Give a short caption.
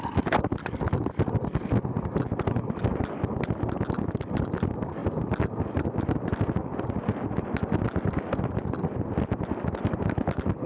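Wind buffeting the microphone of a bike-mounted camera, with a dense, steady crackle of bumps and rattles as the bicycle is ridden fast over rough grass.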